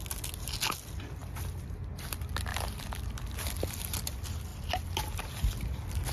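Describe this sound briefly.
Young Japanese knotweed shoots snapped off by hand.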